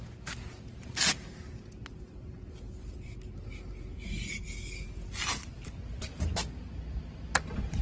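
Hand rubbing and handling noises on the motorcycle and the phone held close to it, with scattered light taps and clicks and one sharp click near the end.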